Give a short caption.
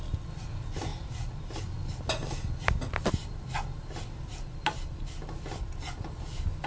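A spatula stirring and scraping a dry mix of semolina and chopped vegetables in a non-stick wok, irregular scrapes with light knocks against the pan. The semolina is being dry-roasted with the vegetables before water goes in.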